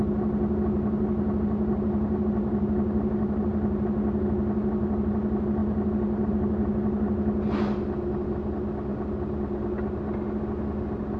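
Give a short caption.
Expedition truck's engine idling steadily.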